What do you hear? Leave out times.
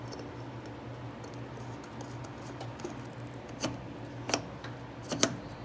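Small metal clicks and taps as a steel selector handle is fitted and fastened onto a Husky locking hub's dial: about ten sharp clicks, spread irregularly, some in quick pairs, over a faint steady hum.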